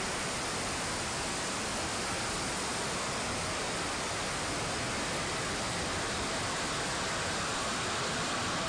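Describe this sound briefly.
Turbine-powered RC jet heard from its own onboard camera in flight: a loud, steady rush of airflow and turbine noise with a thin high whine.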